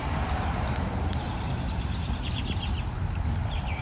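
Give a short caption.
Outdoor ambience: small birds chirping and trilling over and over above a steady low rumble. A couple of faint clicks come late on.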